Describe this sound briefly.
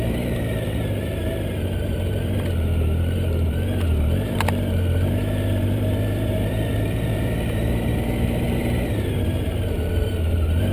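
Motorcycle engine running under load as the bike rides through loose sand.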